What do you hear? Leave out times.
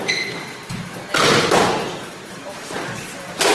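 Squash rally.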